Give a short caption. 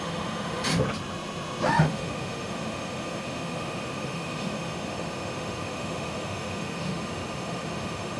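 Emco E25 TCM CNC turn-mill lathe drilling holes in a metal part with a driven tool, a loud steady whine made of many tones.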